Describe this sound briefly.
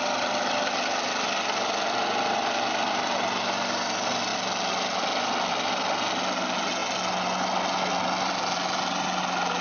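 V8-powered Allis-Chalmers WD45 tractor engine running hard under load as it drags a weight-transfer sled, a loud, steady engine note with no pauses.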